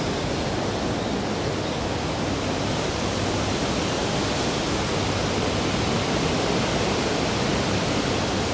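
Steady, even background hiss with a faint low hum underneath; no distinct sound stands out.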